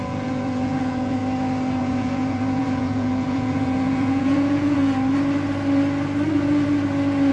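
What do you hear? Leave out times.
Front-loading washing machine's drain pump running with a steady hum while water drains. Its pitch wavers as the tub empties.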